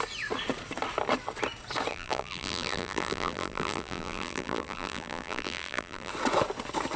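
Cardboard box and packaging being handled and opened by hand, with scattered sharp clicks and rustles of card and plastic; the sharpest clicks come right at the start and about one and a half seconds in.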